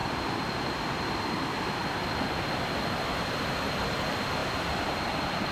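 Jungle stream rushing and splashing over rocks in small cascades, a steady even rush of water. A thin, steady high tone sits above it.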